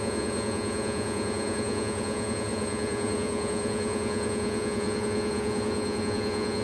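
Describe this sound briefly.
Indesit front-loading washing machine on a fast spin: the drum and motor run at speed with a steady rumble and a steady high whine.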